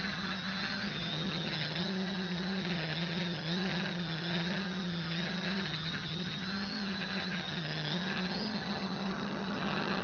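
X550AIOP quadcopter's motors and propellers whirring steadily in flight, heard from on board: a hum with a thin high whine above it, the pitch wavering slightly as the throttle changes.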